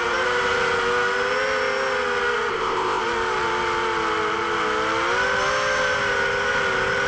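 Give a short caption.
Brushless motors and propellers of an XHover MXP230 racing quadcopter, heard close up from its onboard camera, whining steadily with the pitch wavering up and down with throttle.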